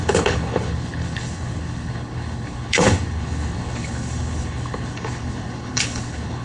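Plastic parts of a Transformers Nemesis Primal action figure clicking and snapping as its joints and panels are moved by hand during transformation: a few short sharp clicks, the loudest about two and a half seconds in.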